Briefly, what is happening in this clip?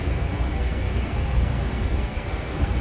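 Steady low rumbling background noise inside a large warehouse, with no distinct events.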